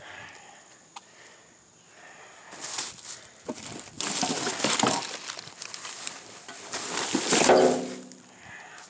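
Plastic trash bags rustling and crinkling as a gloved hand pushes through garbage in a dumpster, loudest in the middle. A short creak comes at the loudest moment about seven and a half seconds in.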